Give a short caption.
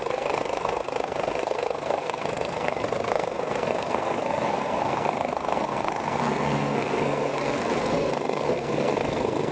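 Helicopter flying in to land.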